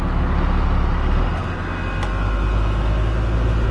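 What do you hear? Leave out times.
Class A motorhome on the move: a steady low engine and road rumble from the cab, with scattered rattles.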